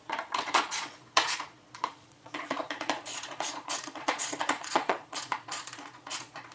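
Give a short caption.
Hand ratchet with a 10 mm socket clicking in short runs, with light metallic clinks, as nuts are run back onto the cup holder's mounting studs.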